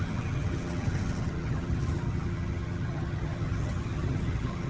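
A vehicle engine idling with a steady low hum, with a brief high chirp just after the start and a couple more near the end.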